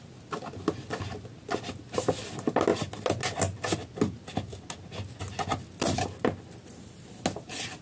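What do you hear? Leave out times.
Hands handling a small cardboard box with a clear plastic window: irregular rustling, scraping and tapping of card and plastic.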